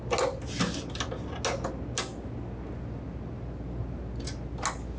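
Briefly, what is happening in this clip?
Scattered light clicks and taps of a wrench and fittings, about nine in all and irregularly spaced, as the main water line is fastened to the refrigerator's water inlet valve, over a steady low hum.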